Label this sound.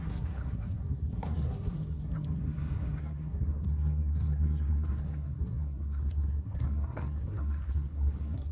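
kayak paddle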